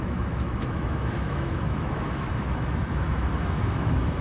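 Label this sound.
hub bolts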